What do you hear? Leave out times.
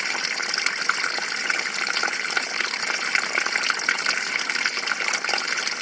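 Small stream's water running steadily: a continuous bright rush and hiss with little low rumble.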